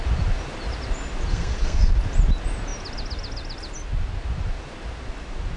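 Outdoor ambience of a low, gusty wind rumble with a small bird chirping high and quick, including a fast trill of falling notes, about eight a second, around two and a half seconds in.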